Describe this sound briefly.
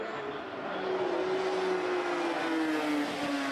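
Sport motorcycle racing past at high speed, its engine note falling slowly in pitch as it goes by.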